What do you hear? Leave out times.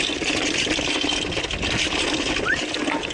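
Mountain bike riding down a rocky trail: tyres crunching over rock and loose stones, with the bike rattling in quick, irregular clicks.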